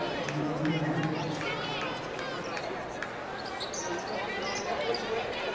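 Basketball game sounds on a hardwood court: a ball bouncing, sneakers squeaking in short high chirps, and crowd voices murmuring through the arena.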